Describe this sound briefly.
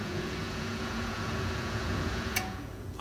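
Desktop PC powering up.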